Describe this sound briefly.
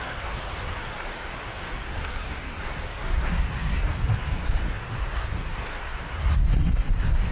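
Steady rush of a river flowing.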